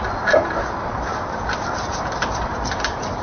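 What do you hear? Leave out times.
Scattered light metallic clicks and clinks of a turbo exhaust manifold and its bolts being handled and threaded in by hand against the cylinder head, over a steady background hiss.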